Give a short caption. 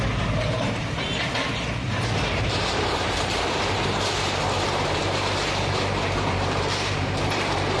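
Diesel engines of a JCB backhoe loader and an excavator running under load while demolishing a building, with corrugated metal sheeting and rubble rattling and crashing.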